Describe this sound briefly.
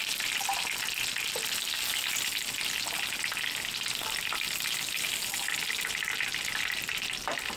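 Breaded chicken drumsticks deep-frying in rendered beef-intestine (daechang) fat: a steady sizzle with crackling.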